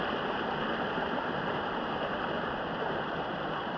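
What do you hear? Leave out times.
Hot-spring water rushing and splashing down a rock channel in a small cascade.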